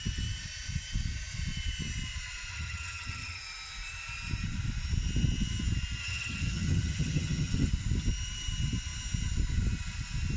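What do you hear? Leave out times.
Wind buffeting the microphone in uneven gusts on an open boat at sea, with a thin high whine wavering slowly up and down in pitch behind it.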